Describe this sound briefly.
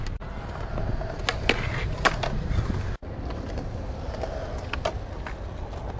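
Skateboards rolling on concrete with a steady rumble, broken by repeated sharp clacks of tails popping and boards landing.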